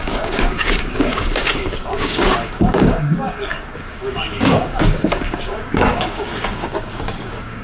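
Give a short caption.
Hands tearing the plastic wrap off an Upper Deck The Cup hockey box and handling its metal tin. Crinkling and tearing wrapper with many sharp, irregular clicks and knocks.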